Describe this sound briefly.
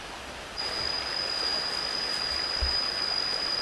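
Steady hiss of forest ambience.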